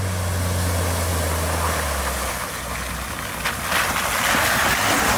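Honda Ridgeline pickup driving through a shallow creek crossing: water splashing and spraying off its tyres and body, growing to a loud rush of spray in the last two seconds before it cuts off abruptly.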